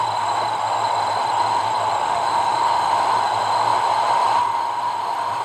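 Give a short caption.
Steady road and wind noise of a car driving, recorded from the car.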